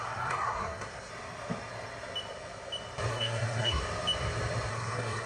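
Five short high beeps from the control keypad of a Haas CNC vertical mill, about half a second apart, as the mill is started on its program. A low machine hum comes in partway through.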